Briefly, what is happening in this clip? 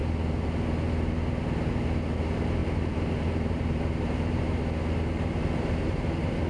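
Single-engine light aircraft's piston engine and propeller running steadily in flight, heard from inside the cockpit as an even drone with a low hum.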